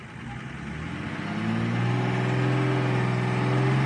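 Nissan Patrol's engine climbing in revs and loudness about half a second in, then holding steady at the higher revs.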